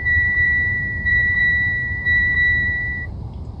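Mitsubishi Lancer Ralliart's dashboard chime repeating about once a second as the ignition is switched back on. It is one steady high tone, and it stops about three seconds in.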